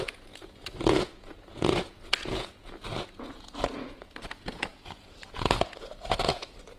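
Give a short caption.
Freezer frost chunks being bitten and chewed close to the microphone: an irregular run of crunches, chalky and crumbly, with a few louder bites standing out.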